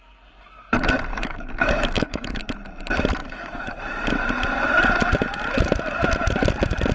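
Radio-controlled car running on tarmac, heard close up from ground level: faint at first, then, from a sudden jump about a second in, loud rattling road and tyre noise over a steady motor whine.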